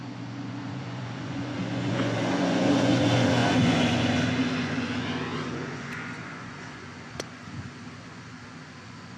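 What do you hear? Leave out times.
Two side-by-side UTVs drive past one after another. Each engine swells as it approaches and fades as it goes by, its pitch dropping slightly as it passes.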